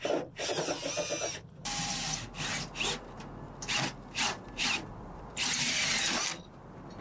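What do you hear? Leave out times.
Cordless drill with a 3-inch hole saw cutting through the sheet-metal side wall of a school bus, in stop-start bursts of grinding with short pauses between them.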